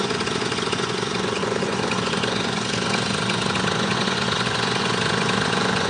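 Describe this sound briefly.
Paramotor engine and propeller running steadily.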